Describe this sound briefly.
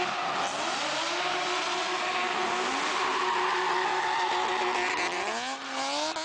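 BMW M5 drift car's engine revving high, its pitch rising and falling over and over as the throttle is worked, with the tyres squealing and skidding through the slide.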